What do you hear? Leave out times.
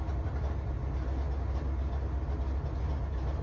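Carbureted drag-racing truck engine idling steadily, heard close up at the hood.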